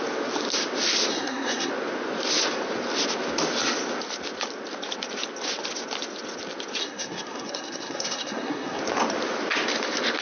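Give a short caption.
Soft scraping clicks of a silicone spatula working butter in a stainless steel bowl.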